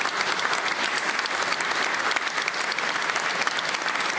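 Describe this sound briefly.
Audience applauding.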